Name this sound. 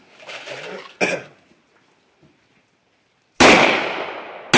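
pistol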